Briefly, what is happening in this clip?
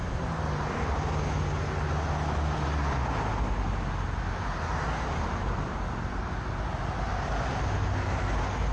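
Wind and road noise from a Harley-Davidson LiveWire electric motorcycle slowing down.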